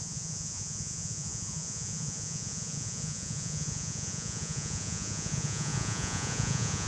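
Steady outdoor background noise: a low rumble that swells toward the end, under a constant high hiss, with a few faint short chirps near the start.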